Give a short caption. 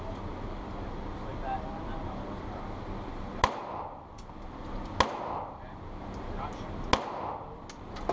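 Glock 17 9mm pistol shots echoing in an indoor range.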